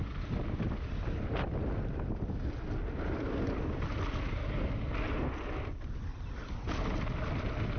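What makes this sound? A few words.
wind noise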